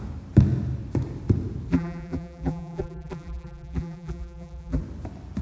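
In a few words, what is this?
footsteps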